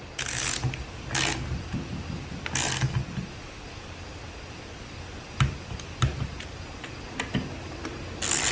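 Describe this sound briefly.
Hand ratchet clicking in short, irregular bursts as the bolts on a 47RE transmission valve body are run down and torqued to 35 inch-pounds.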